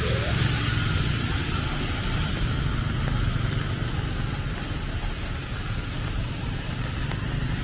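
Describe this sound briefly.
Steady city traffic of cars, tuk-tuks and motorbikes passing on a rain-wet road, a continuous rumble without sudden events.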